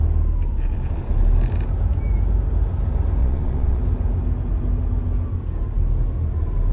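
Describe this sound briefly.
Semi truck's diesel engine droning in the cab while driving.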